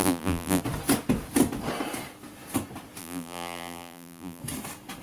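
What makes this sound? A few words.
footsteps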